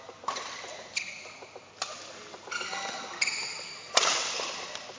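Badminton rally: rackets strike the shuttlecock about six times, roughly every 0.7 s, with shoes squeaking on the court floor. The loudest hit, a jump smash about four seconds in, echoes in the sports hall.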